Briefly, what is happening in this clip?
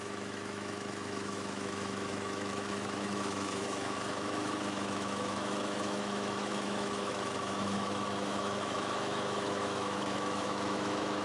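Petrol engine of an MTD 53SPKV HW Advance self-propelled lawn mower running steadily after its repair, evenly and without misfires. It is sealed with homemade metal and paper gaskets, so there are no air leaks.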